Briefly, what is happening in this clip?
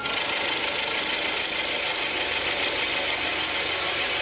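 End mill on a Rottler F90Y CNC machining center cutting the fire deck of an engine block around a water hole, using circular interpolation to prepare it for a water hole repair.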